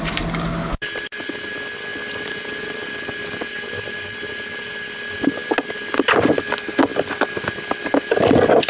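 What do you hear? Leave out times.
Rummaging on a workbench.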